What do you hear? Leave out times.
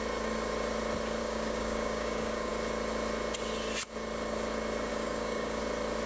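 Air compressor running steadily while inflating a newly tubed garden cart tire a little to seat the tube.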